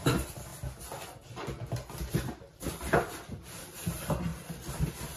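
Cardboard shipping box being handled and pulled open, with irregular rustling, scraping and knocking of the cardboard flaps.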